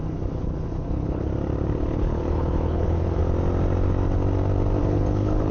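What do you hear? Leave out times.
The engine of the motorcycle being ridden.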